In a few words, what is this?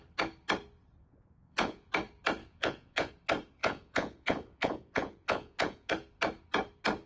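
hammer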